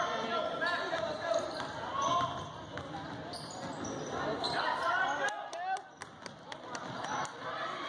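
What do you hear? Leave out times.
Basketball dribbled on a hardwood gym floor under the chatter and calls of players and spectators.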